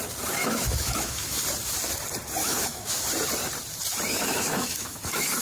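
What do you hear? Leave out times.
Dry grass rustling and crackling as a radio-controlled crawler truck pushes through it and a person walks alongside, an irregular run of brushing and snapping with no steady motor tone standing out.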